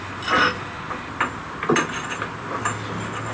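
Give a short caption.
Irregular metallic clicks and clinks as a steel control arm and pressing adapter are set and held under the ram of a hydraulic shop press, ready for pumping.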